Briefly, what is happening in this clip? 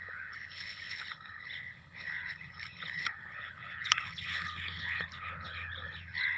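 Birds calling all around in a busy chorus of short repeated calls, with a few sharp clicks.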